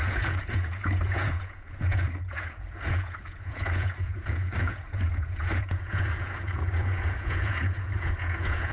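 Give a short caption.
Wind buffeting the microphone of a camera fixed on an Optimist sailing dinghy under way, with water rushing past and slapping irregularly against the small hull as it crosses the chop.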